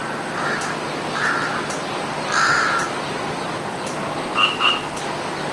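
A series of short harsh animal calls. The longest and loudest comes about two seconds in, and a quick double call follows near the end.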